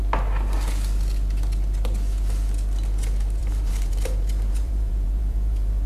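A ceramic mug is set down on a desk with a knock about half a second in, followed by a run of light clicks and scratchy rustles, over a steady low hum.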